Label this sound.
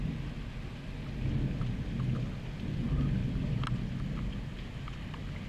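thunderstorm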